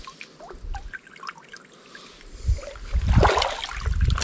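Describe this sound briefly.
River water trickling and running, with scattered small splashes and ticks.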